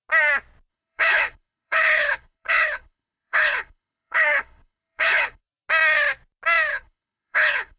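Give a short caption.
A gull calling over and over.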